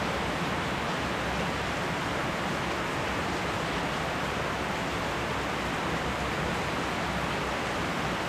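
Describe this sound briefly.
Steady rain from a spring thunderstorm, an even hiss with no thunder and no change in strength.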